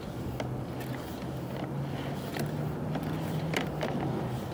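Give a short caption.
Sewer inspection camera's push cable being pulled back out of the line.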